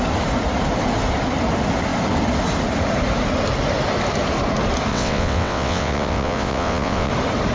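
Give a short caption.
Steady rushing of a fast, shallow river running over rocks, with wind rumbling on the microphone.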